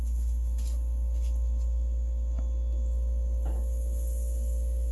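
Steady low electrical hum with a few soft clicks as breaded fish chunks are set into a wire fryer basket.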